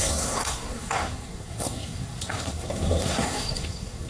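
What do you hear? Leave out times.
Metal spatula stirring and tossing fried rice in a metal pan: irregular scrapes and clinks of metal on metal, with a few sharper knocks. Frying sizzles faintly underneath.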